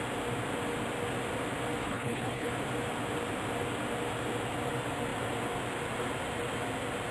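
Steady fan and air-handling noise from a running Ultratech Stepper 1700 lithography tool and its surroundings, an even whoosh with a faint steady hum under it that does not change.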